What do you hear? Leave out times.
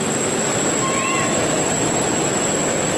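Steady outdoor ambience.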